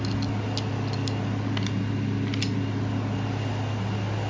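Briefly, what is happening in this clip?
A steady low machine hum in a small room.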